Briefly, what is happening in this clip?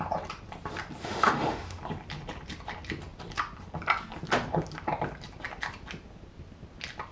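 A French bulldog chewing and eating with its head down: quick irregular crunchy clicks, broken by a few louder noisy breaths through its nose.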